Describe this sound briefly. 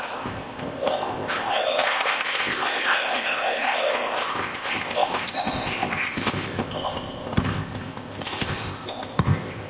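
Basketball game in a sports hall: the ball bouncing and hitting the hardwood floor again and again among players' shouts and calls, which echo in the large room.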